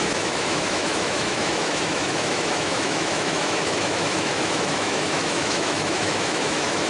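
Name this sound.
rain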